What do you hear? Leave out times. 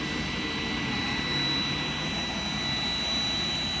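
iRobot Roomba 980 robot vacuum running on carpet.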